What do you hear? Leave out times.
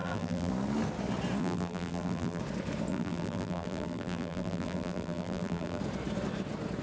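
Mitsubishi Lancer Evolution IX rally car's turbocharged four-cylinder engine idling steadily at low speed, with people talking in the background.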